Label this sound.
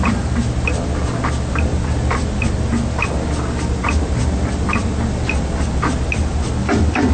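percussion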